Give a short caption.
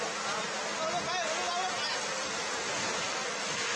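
A steady hissing noise.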